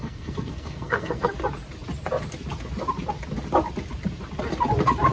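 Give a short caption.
A flock of chickens clucking as they feed.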